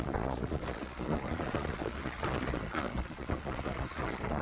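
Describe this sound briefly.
Dump truck's diesel engine running as the truck lowers its tipper bed and pulls away across the dirt, under heavy wind buffeting on the microphone.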